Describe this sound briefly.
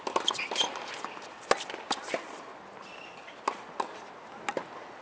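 Tennis balls bouncing on a hard court and being struck by rackets: many sharp, irregular knocks.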